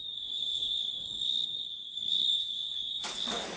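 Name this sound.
rain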